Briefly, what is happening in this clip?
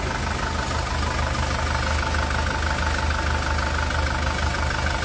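SsangYong Rexton Sports 2.2-litre four-cylinder turbodiesel idling steadily, with the usual light diesel clatter. The engine is freshly rebuilt, with a bored block and a new crankshaft, pistons and bearings.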